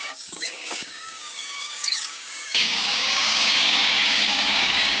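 Angle grinder cutting through a sheet-metal door panel. It starts suddenly about two and a half seconds in as a loud, harsh, steady screech. Before that there are only a few quieter clicks and knocks.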